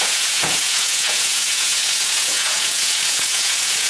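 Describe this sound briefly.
Stir-fry of wide rice noodles and broccoli sizzling steadily in a hot nonstick skillet, with a spatula scraping and tossing it at intervals.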